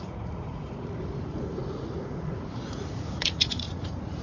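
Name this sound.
grease gun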